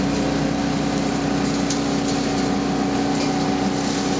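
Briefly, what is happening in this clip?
Koyo Engineering BS2000 truck-mounted vacuum leaf sweeper running at a steady pitch, with scattered sharp ticks over the drone.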